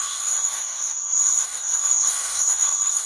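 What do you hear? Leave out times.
Small electric angle grinder running with a steady high whine as it grinds weld slag off the welded steel teeth of a power-window regulator gear sector.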